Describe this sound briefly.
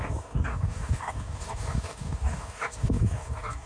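A dog whining and yipping in short cries while playing with a cat, over low rumbling and handling noise.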